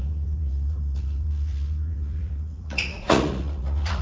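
A few sharp knocks and clunks as a headlight bezel is handled and fitted to the front of the truck, the loudest a close pair about three seconds in, over a steady low hum.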